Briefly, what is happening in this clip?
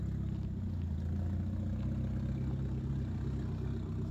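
Modified Skoda Octavias driving slowly past on gravel, their engines revving up and down several times over a steady low rumble.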